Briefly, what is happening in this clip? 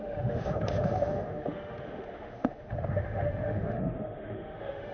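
Muffled underwater sound picked up by a diver's camera.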